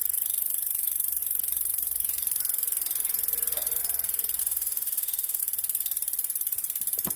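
Bicycle rear freehub buzzing loudly as the wheel spins freely, its pawls clicking in a fast, even stream that grows slightly more distinct in the last few seconds. A few sharper knocks come near the end before the sound cuts off suddenly.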